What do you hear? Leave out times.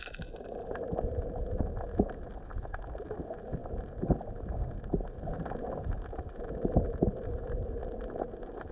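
Underwater sound picked up by a camera held below the surface.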